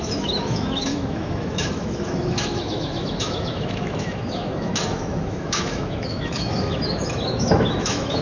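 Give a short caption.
Small birds chirping in quick, falling notes.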